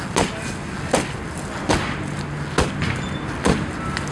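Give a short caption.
A boot stomping repeatedly on a pumpkin, smashing it apart.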